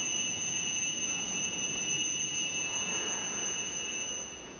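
Altar bells (Sanctus bells) ringing at the elevation of the chalice, marking the consecration: a high, steady ringing that dies away about four and a half seconds in.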